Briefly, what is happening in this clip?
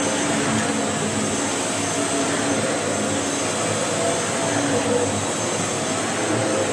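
Shark HV390UK corded upright vacuum cleaner running steadily on its thick-pile carpet setting, with a high whine over the motor's noise, its motorised brush roll working on carpet.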